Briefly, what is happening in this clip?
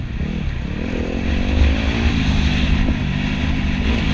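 Enduro motorcycle engine revving up and down continuously as the bike is ridden along an off-road course.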